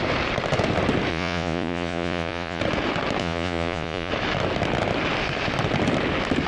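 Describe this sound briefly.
Fireworks display firing a dense, continuous barrage of aerial shell bursts and crackle, with no break.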